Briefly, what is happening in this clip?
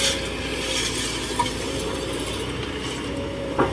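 Kobelco SK200-8 hydraulic excavator's diesel engine running steadily under load as it digs soil.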